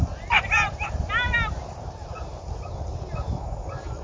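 Excited hound yelping: a sharp high yelp, then a quick run of four or five high yelps about one and a half seconds in, over a steady low rumble.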